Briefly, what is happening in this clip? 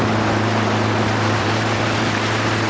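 Chase boat's outboard engine running at a steady speed, a constant hum over the rush of water past the hull.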